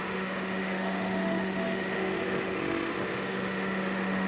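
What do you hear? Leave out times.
1930s Hoover Model 900 commercial upright vacuum cleaner switched on.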